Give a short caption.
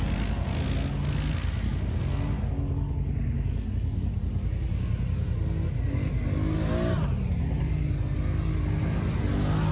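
ATV engines revving up and easing off several times as the quads ride around on loose sand, over a steady low engine rumble.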